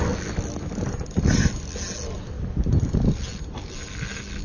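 Spinning reel cranked under heavy load by a fish, its gears and handle squeaking as line is winched back in.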